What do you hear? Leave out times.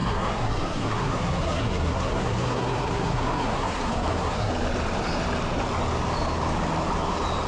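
Shallow creek water running steadily over rocks, a constant rushing, under a low uneven rumble that swells and fades.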